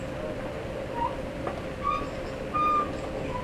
Hugo-Eckener-Ring, Frankfurt am Main, Deutschland - Escelator noises Corona Anouncements
The airport is rather busy, especially the passage between train station and airport. An escelator could need some oil, but then the beautiful noises will vanish. There are a lot of anouncements asking the passengers to stick to the Covid-19-regulations.
Hessen, Deutschland